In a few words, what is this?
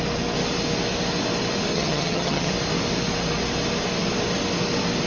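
machine hum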